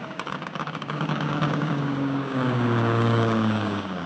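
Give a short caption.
Semi truck diesel engine pulling a weight-transfer sled under full load, its pitch climbing and dipping.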